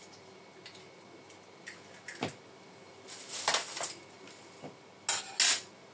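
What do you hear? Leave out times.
Kitchen utensils and containers being handled.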